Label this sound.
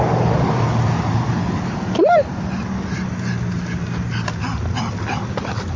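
dog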